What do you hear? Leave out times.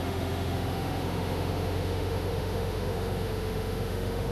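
Spin dryer of a Ramtons 10 kg twin-tub washing machine running steadily, its motor and drum giving a low hum as it spins water out of the clothes.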